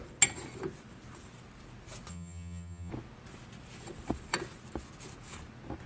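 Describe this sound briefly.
Light metallic clicks and clinks of a wrench on a brake caliper's slide-pin bolt as it is fitted and turned.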